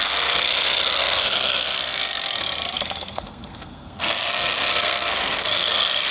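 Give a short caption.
Bubba electric fillet knife running, its motor buzzing as the reciprocating blades saw through a striped bass fillet.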